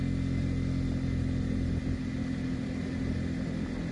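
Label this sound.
ATV engine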